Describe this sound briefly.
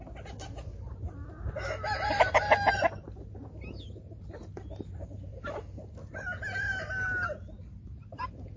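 Short clucking calls from a feeding flock of guinea fowl and chickens.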